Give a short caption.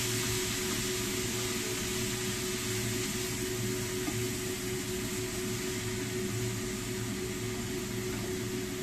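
Vegetables frying in a frying pan on a gas stove while they are stirred with a spatula: a steady hiss over a steady hum.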